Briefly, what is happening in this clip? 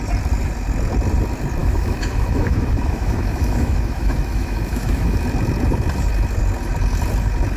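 Diesel engines of a JCB backhoe loader and a Sonalika tractor running steadily while the loader works, loading soil into the tractor's trolley.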